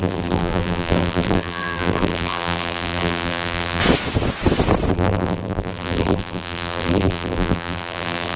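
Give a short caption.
Wind buffeting the microphone over the steady rush of surf breaking on a sandy shore.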